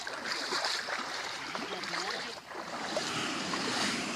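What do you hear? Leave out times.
Small sea waves washing and lapping onto a shingle shore.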